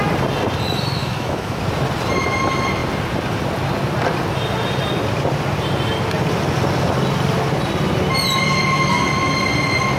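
Motorbike ride in dense scooter traffic: engine drone and road noise run steadily. A high, steady squealing tone comes in about eight and a half seconds in and holds, with a brief one about two and a half seconds in.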